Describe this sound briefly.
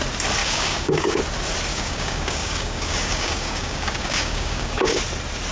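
Beans being picked by hand from a leafy climbing bean plant: leaves rustling and pods snapping off, with a few hollow knocks as pods drop into a plastic tub.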